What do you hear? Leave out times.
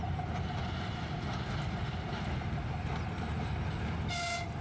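Soviet 2TE10L twin-section diesel freight locomotive, its 10D100 two-stroke diesel engines running with a steady whine and growing louder as the train approaches.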